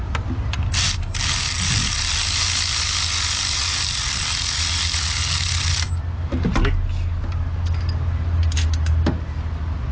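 Spark plug being turned into the cylinder head of a GM 6.0 LQ4 V8 with a hand tool on a long extension: scattered tool and metal clicks, over a steady low hum and a hiss that cuts off suddenly about five and a half seconds in and comes back near the end.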